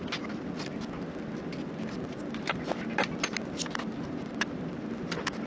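Scattered light clicks and taps as hands and small tools handle parts inside an opened MacBook Pro, with the sharpest two about two and a half seconds in. A steady low hum runs underneath.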